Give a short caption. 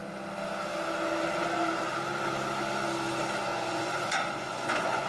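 Komatsu PC160 hydraulic excavator's diesel engine running under load as it digs and dumps soil, swelling and easing with the digging cycle. Several sharp clanks come from the bucket and arm.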